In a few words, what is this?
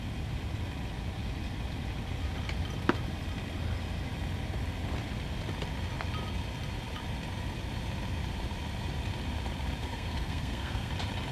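frying food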